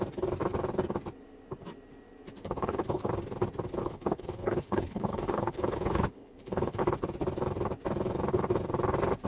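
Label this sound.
hands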